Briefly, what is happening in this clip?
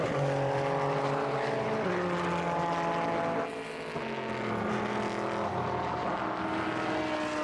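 Several endurance race cars, both prototypes and GT cars, running past on track. Their engines overlap, each rising and dropping in pitch in steps through gear changes.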